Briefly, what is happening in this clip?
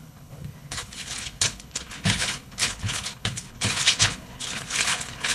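Parchment paper crinkling and rustling on a metal baking sheet as bread dough is folded and rolled on it, in a quick, irregular run of rustles and light clicks.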